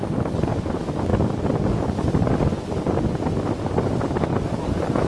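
Wind buffeting the microphone aboard a boat at sea, a steady rumbling rush over the sound of the water.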